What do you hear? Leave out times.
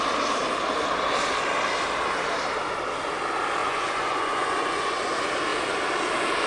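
Large radio-controlled scale helicopters with model gas-turbine engines flying overhead: a steady high turbine whine that drifts slightly in pitch, over a rushing noise of rotor and exhaust.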